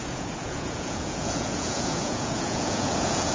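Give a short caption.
Rough monsoon surf of the Arabian Sea, a steady rush of breaking waves.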